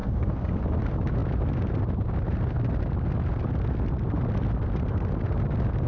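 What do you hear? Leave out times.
Wind buffeting the microphone over the Evinrude E-Tech 150 two-stroke outboard driving an aluminum bass boat at speed across choppy water.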